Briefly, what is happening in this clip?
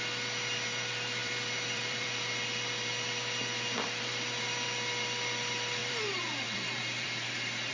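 Table-mounted wood router and dust-extraction vacuum running steadily with no load, a high whine over the air noise.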